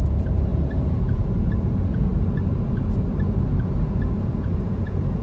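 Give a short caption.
Car driving on a city street.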